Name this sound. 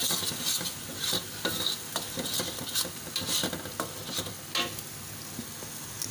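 frying food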